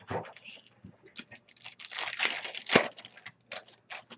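Foil wrapper of an O-Pee-Chee Platinum hockey card pack being torn open and crinkled by hand, in irregular rustles with one sharp rip a little after two and a half seconds in.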